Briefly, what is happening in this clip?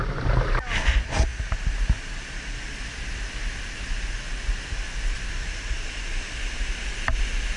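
Steady rush of a waterfall cascading down a rock canyon.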